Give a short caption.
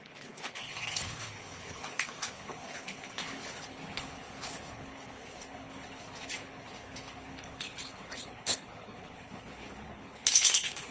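Masking paper and tape being peeled off a freshly Plasti Dipped car grill, with irregular rustling, crinkling and small crackles.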